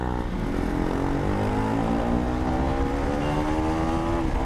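Single-cylinder KTM motorcycle engine pulling hard under acceleration, its pitch rising steadily through one gear, then dropping with an upshift near the end and starting to climb again. A heavy low wind rumble runs underneath.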